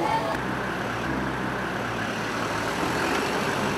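Street traffic ambience: a motor vehicle engine runs steadily at low revs, its hum setting in about half a second in, with faint voices of passersby in the background.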